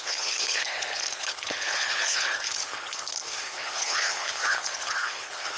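Rustling and knocks from a rubber landing net being handled with a freshly netted rainbow trout in it. Three short bird calls come about three and a half to four and a half seconds in.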